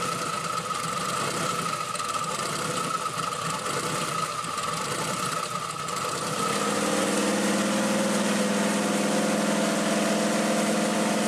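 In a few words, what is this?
car engine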